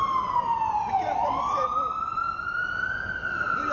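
Emergency vehicle siren wailing loudly. Its pitch slides down to a low point about one and a half seconds in, swoops back up, climbs slowly, and starts to fall again near the end.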